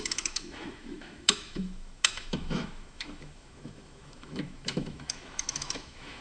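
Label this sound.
hand tools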